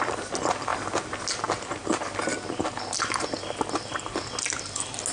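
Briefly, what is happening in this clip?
A person eating, quietly chewing and biting, with scattered short sharp clicks of the mouth at irregular intervals.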